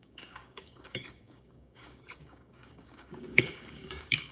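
A person chewing a mouthful of rice with string bean and beef adobo, with soft wet mouth sounds. About three and a half seconds in and again shortly after, a metal spoon clicks sharply against a plate.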